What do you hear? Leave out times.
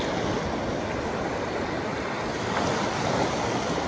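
Small waves washing and lapping onto a sandy shore in a steady hiss.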